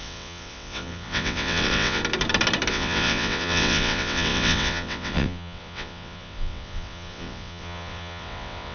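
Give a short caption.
Wheat hissing as it pours out of a Timpte hopper-bottom grain trailer through the pit grate.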